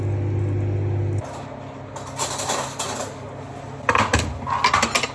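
A steady electrical hum that cuts off suddenly about a second in. It is followed by rustling and then a quick run of sharp clinks and knocks of a metal spoon against a ceramic bowl near the end.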